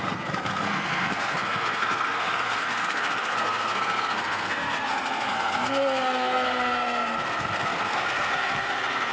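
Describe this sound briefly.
Small outboard motor running steadily.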